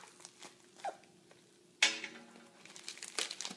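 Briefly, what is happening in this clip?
Plastic shipping mailer crinkling and crackling in irregular bursts as it is handled and cut into with a small blade, with a few sharper tearing and scraping sounds.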